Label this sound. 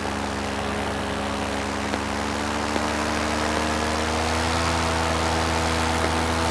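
paramotor engine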